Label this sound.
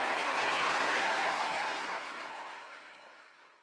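applause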